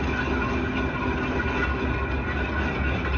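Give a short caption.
Locomotive turning on a rail-yard turntable: a steady mechanical hum with a few high, even tones over it.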